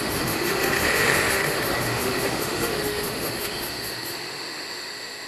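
Quad bike engine running as it pulls away, its pitch rising and falling, over rapid, regular chirping of crickets. Everything fades out near the end.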